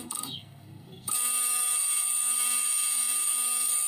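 Homemade battery-powered high-voltage electrofishing booster energised: two short crackles, then about a second in a loud, steady high-pitched electrical buzz starts and holds.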